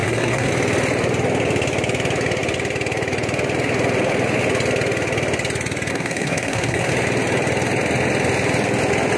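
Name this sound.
engine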